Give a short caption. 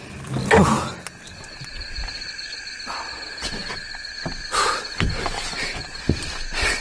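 A large barramundi thrashing in a landing net at the side of a boat.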